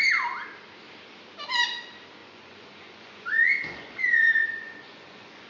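Pet Alexandrine parakeet whistling: four short, loud whistled calls that swoop up and down in pitch, the last a longer call that falls away.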